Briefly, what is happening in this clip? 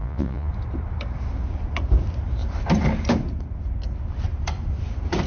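Scattered clicks and knocks from a Ford F-150's tailgate and fold-out tailgate step being handled.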